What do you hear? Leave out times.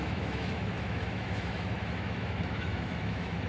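Engine of a flatbed tow truck idling steadily, a low, even drone.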